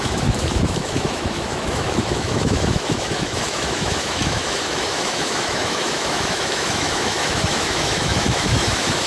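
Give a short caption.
Steady hiss of rain and bus traffic on a wet road, with a few short low thumps.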